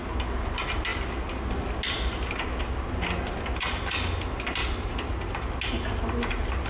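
Scattered small mechanical clicks and taps, the sharpest about two seconds in, as the adjustment knob on a wire saddle stitcher's saddle table is worked by hand, over a low steady hum.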